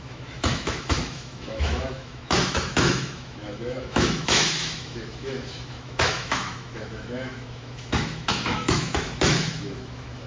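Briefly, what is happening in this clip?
Boxing gloves landing on focus mitts.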